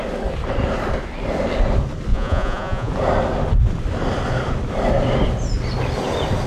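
A cyclist's heavy, rhythmic breathing, a hard puff about every second and a half, from the effort of pedalling up a very steep climb. Wind rumbles low on the microphone, and there is one short low thump a little past the middle.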